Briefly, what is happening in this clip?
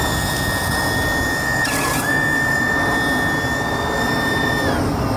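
RC hydrofoil's electric motor and propeller whining at a steady high pitch.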